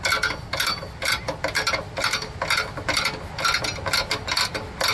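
A quick run of sharp metal clicks, about four a second and some in pairs, from a Phillips screwdriver turning back the spring-loaded speed-adjustment screw on a Craftsman snowblower's 179cc engine to raise its RPM. The engine is not running.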